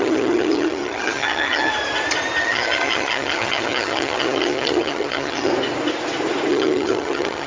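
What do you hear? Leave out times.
Daytime forest ambience.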